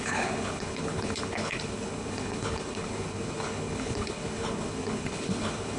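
Thick tamarind pulp poured from a plastic bottle into a plastic measuring cup: faint scattered small clicks and soft pouring sounds, with a few sharper clicks near the end.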